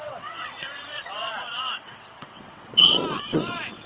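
Children's high-pitched voices calling and shouting across an open playing field, with a louder burst of shouting about three seconds in.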